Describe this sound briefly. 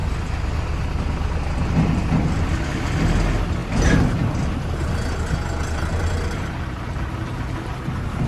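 Truck's diesel engine running at low speed while the truck manoeuvres, a steady low hum.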